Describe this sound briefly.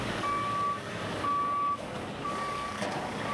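For the first part, a steady low engine drone.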